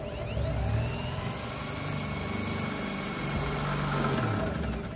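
Electric drill boring a hole through the car's inner sheet-metal panel under the boot lid. It spins up at the start, runs steadily and winds down near the end.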